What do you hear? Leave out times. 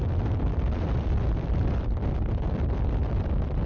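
Steady, loud rush of wind buffeting the microphone, mixed with low road rumble, as the recording vehicle travels at motorway speed.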